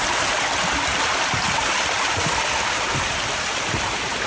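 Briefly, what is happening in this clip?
Steady rushing of a stream, an even hiss of running water throughout, with occasional soft low thumps.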